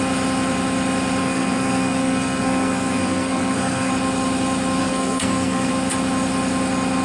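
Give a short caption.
Rollback tow truck's hydraulics running with a steady hum.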